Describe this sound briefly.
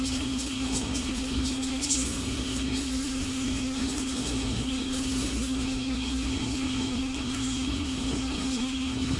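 Steady machine hum: one constant low tone over an even drone, unchanging throughout, like a motor running.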